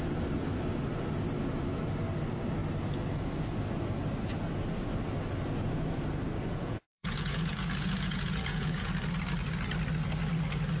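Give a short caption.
A motorcycle riding along, its engine and wind noise steady.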